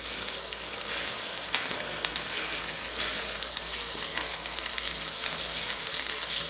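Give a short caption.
Stick (MMA) welding arc from a Retop MMA-200 inverter welder, crackling steadily with frequent sharp pops as the electrode burns.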